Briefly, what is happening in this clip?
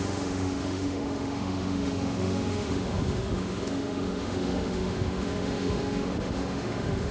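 Petrol lawn mower's Briggs & Stratton four-stroke engine running steadily under mowing load, a continuous engine hum.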